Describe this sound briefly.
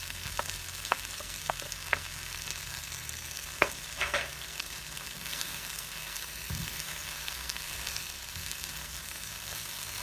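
Chicken and vegetables frying in a pan, a steady sizzling hiss, with a few clicks and knocks against the pan.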